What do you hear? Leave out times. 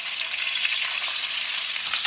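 Flour-dredged trout shallow-frying in hot vegetable oil in a nonstick pan: a steady sizzle and crackle of oil, with a few light clicks of the spatulas against the pan. The first side is fried and the fish is about to be turned.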